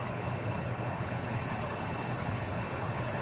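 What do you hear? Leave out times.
Steady, even rushing noise at the stove, with a low hum and a thin high whine over it, while a lidded pot of crabs boils hard.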